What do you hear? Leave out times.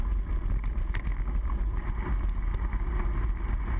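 Steady low rumble of wind buffeting and tyres on a gravel trail, picked up by a handlebar-mounted camera inside a waterproof housing as a mountain bike rides downhill.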